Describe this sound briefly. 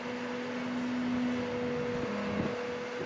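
A Ford F750 bucket truck's Cummins 6.7L ISB diesel running with the PTO driving the Altec boom hydraulics while the boom moves.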